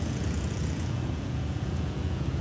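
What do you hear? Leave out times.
Steady low drone of a vehicle's engine and road noise while driving.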